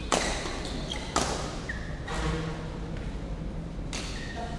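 Badminton rackets striking the shuttlecock in a doubles rally. There are four sharp smacks about a second apart, each ringing briefly in the hall, with a few short squeaks in between.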